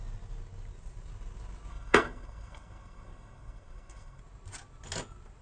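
Hand tools and a circuit board handled on a workbench: one sharp tap about one and a half seconds in and two lighter clicks near the end, over a steady low hum.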